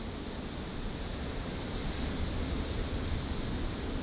Lüdao Township, Taitung County - Inside the cave
Inside the cave, Sound of the waves